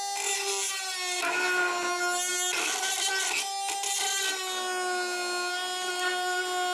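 Homemade cordless hand drill's small DC motor running with a steady high whine. About half a second in, the bit starts cutting into material, adding scraping noise, and the motor's pitch dips several times under the load. About four and a half seconds in it runs free and steady again.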